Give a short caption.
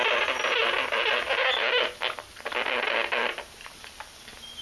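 Sugar gliders crabbing.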